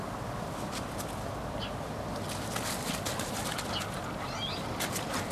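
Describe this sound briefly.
English springer spaniels' paws stepping and rustling through dry leaves on grass: scattered soft steps and rustles, with a few faint high chirps.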